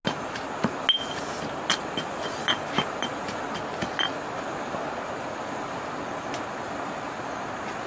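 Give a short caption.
Stone pestle pounding in a stone mortar.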